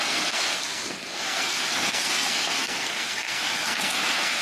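A felled banana tree dragged over grass and bare ground by an elephant: its dry leaves and stem rustle and scrape in two long swells, with a few sharp crackles in the second half.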